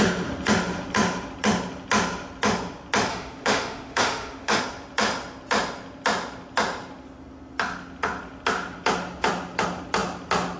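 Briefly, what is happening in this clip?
Repeated hammer blows with a ringing tone.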